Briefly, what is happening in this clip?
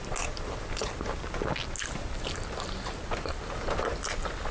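A person eating by hand: biting into curried meat and chewing, with irregular wet smacks and crunches.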